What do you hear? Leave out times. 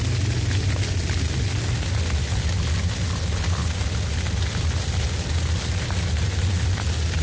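Rain and sleet falling on a tarp shelter: a steady hiss with a few faint ticks of drops.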